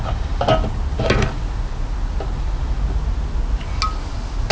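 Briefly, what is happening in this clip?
Scattered plastic clicks and knocks from hands handling a small portable generator and taking the cap off its top, over a steady low rumble.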